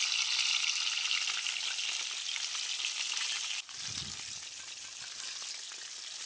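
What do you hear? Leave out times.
Whole flour-dredged black crappie deep-frying in shallow peanut oil in a cast-iron skillet: a steady sizzle and crackle of the hot oil.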